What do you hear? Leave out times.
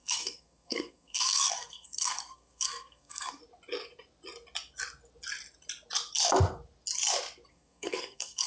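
A person chewing and crunching food close to the microphone, with irregular crunchy bites.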